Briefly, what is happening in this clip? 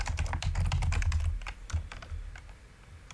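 Typing on a computer keyboard.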